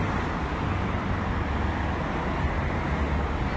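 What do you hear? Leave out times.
Steady road traffic noise from cars driving along a wide multi-lane street: a continuous rumble of engines and tyres with no single vehicle standing out.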